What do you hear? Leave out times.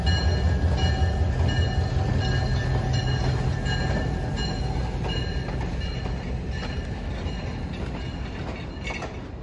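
Diesel locomotive hauling passenger cars past.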